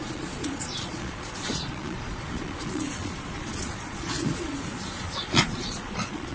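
Soft, low cooing animal calls, each short and recurring every second or so, over light rustling. A sharp click or knock comes just before five and a half seconds in.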